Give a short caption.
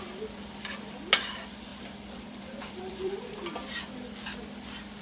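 Utensil stirring and scraping scrambled eggs and sausage in a nonstick skillet, over a soft sizzle of frying. There are scattered taps and scrapes against the pan.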